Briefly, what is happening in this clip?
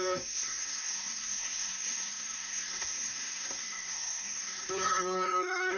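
Two-handle kitchen sink faucet humming loudly as water runs: one steady held tone with overtones, sung by the faucet's valve as a handle is opened.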